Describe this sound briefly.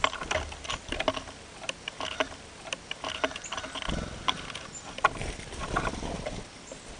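Birds at a window feeder: irregular taps, knocks and scrapes as they land, shuffle and peck at seed.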